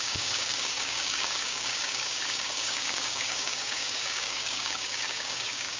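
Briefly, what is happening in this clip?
Sliced vegetables, tomatoes among them, deep-frying in hot oil: a steady, dense sizzle that slowly grows quieter.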